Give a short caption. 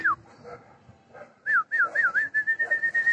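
A series of seven long whistled notes.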